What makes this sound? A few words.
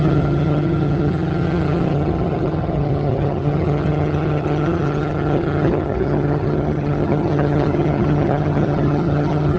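boat engine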